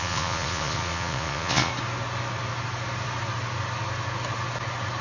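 Covered wok of grated radish and carrot cooking on a gas burner: an even hiss over a steady low hum, with one light click about two seconds in.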